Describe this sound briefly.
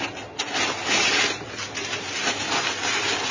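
Aluminium foil crinkling and tearing in irregular bursts as it is peeled off the rim of a biryani pot sealed for dum cooking.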